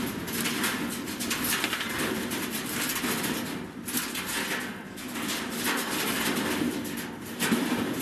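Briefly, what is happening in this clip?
Caged game-farm pheasants scuffling and flapping their wings against wire cages.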